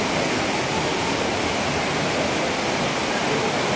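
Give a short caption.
Floodwater rushing down a street as a fast, churning torrent: a steady, loud rush of water with no breaks.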